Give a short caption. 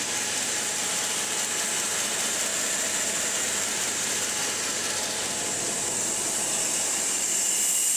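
Large engine-generator set of a waste-gasification power plant running steadily at about 600 rpm: a loud, even mechanical din with a faint high whine over it.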